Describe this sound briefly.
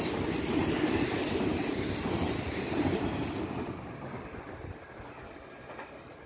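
A Bombardier Talent 2 electric multiple unit passing close by, its wheels running on the rails.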